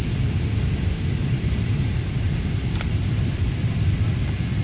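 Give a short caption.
Steady low rumble inside the cabin of a Boeing 777-300ER airliner in flight on its approach: engine and airflow noise heard from a window seat, with two faint clicks.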